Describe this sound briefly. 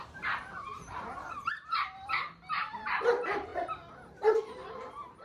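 A litter of six-week-old Belgian Malinois puppies yapping over one another in a near-constant chorus of short, high-pitched calls.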